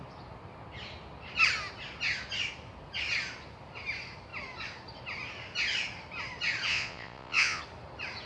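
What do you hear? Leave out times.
Birds chirping in quick, irregular runs of short high calls over steady low background noise.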